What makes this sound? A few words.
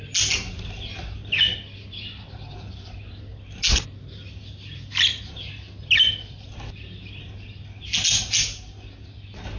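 budgerigar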